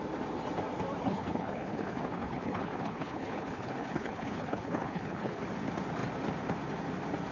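Miniature railroad train rolling along its track, heard from aboard: a steady running rumble with frequent small clicks from the wheels and cars.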